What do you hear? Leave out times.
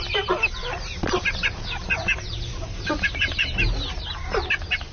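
Aseel chickens calling with many short, repeated clucks and a few higher chirps.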